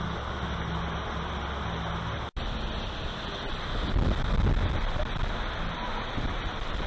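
A steady low hum with a few held tones. It breaks off abruptly about two seconds in, and is followed by a louder rush of water from the course's artificial rock waterfall, with uneven gusty rumbles.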